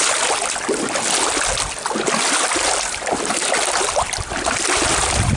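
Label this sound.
footsteps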